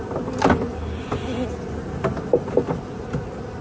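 Honeybees buzzing at their hive in a steady hum, with a few sharp knocks and clicks, the loudest a pair of quick clicks a little past the middle.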